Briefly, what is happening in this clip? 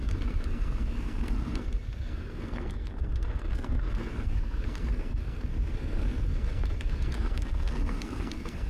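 A mountain bike rolling fast down a dirt trail, with heavy wind buffeting the chest-mounted camera's microphone as a steady low rumble. Scattered clicks and rattles come from the bike and the tyres over the dirt.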